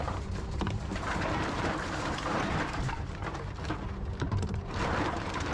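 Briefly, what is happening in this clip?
Aluminium cans and plastic bottles rattling and a plastic bag rustling as containers are fed into a TOMRA reverse vending machine.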